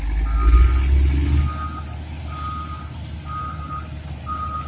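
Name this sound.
motor grader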